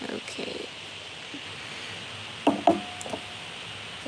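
Two sharp knocks of a hard object, about a fifth of a second apart, with a brief ringing tone after the second.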